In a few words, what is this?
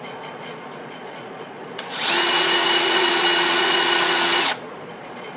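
rotary tool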